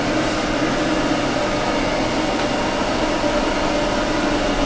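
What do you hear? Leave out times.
An electric grooming appliance running with a steady motor hum.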